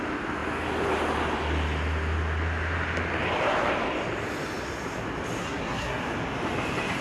Zürich, Rote Fabrik, Schweiz - Hauptsrasse
Auto, Zug, Stimmen.